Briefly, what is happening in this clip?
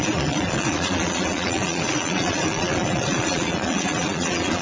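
Machinery running steadily with a hiss and a constant high whine.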